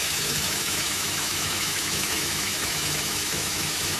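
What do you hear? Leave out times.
Kitchen tap running steadily into a stainless steel sink.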